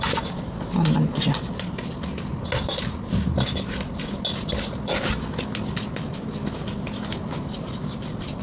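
Stainless steel mixing bowl being handled on a table while dough is worked over it: scattered light knocks and taps, the loudest about two and a half seconds in.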